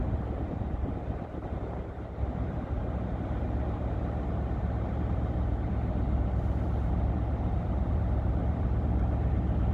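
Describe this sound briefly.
Class 43 HST power car's MTU V16 diesel engine running steadily with a deep hum.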